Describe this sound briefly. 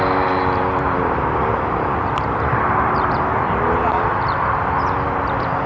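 Engine of a radio-controlled model biplane flying aerobatics, its note rising and falling in pitch as the plane manoeuvres.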